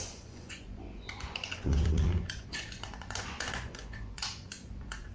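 Light clicking and tapping of small toy cars and plastic packaging being handled, with one dull thump about two seconds in, the loudest sound.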